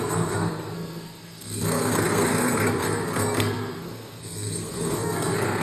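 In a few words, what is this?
demolition hammer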